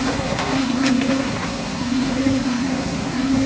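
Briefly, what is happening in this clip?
Ship's engine machinery running with a steady hum, heard from the open deck.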